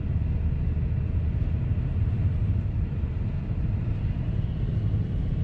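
Steady road noise inside a car driving at highway speed: a low rumble with an even hiss above it, unchanging throughout.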